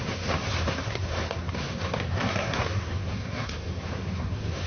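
Thin plastic grocery bags rustling and crinkling as groceries are pulled out of them, over a low steady hum.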